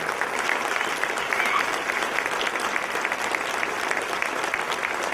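Audience applauding, many hands clapping steadily with sharp individual claps standing out.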